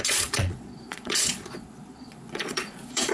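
Hand ratchet clicking in short, irregular runs as bolts are tightened, with light metal clinks of the socket and tool on the steel tool rest.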